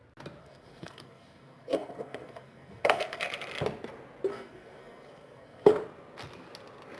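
A few scattered knocks and clicks over a low rustling background. The sharpest knock comes about five and a half seconds in.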